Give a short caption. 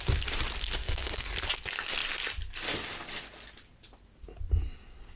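A trading-card pack wrapper being torn open and crinkled, in two long rustling stretches. A sharp knock comes just before the first stretch.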